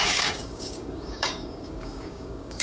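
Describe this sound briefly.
Dry graham crackers being handled and laid onto pudding in a glass baking dish.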